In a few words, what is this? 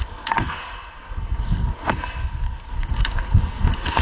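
felling wedge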